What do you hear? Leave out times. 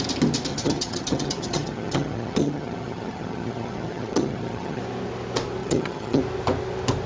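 A small child's open hand slapping and patting a glass window pane, making irregular knocks.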